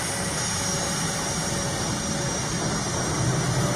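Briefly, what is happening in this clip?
The twin TF34 turbofan engines of an A-10 Thunderbolt II run on the ground: a loud, steady jet whine made of several high tones, a few of which rise and fall.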